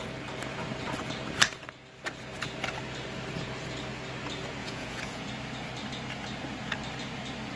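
Cardboard phone box and paper packaging handled by hand: light ticks and scrapes, with one sharp click about a second in, over a steady background hum.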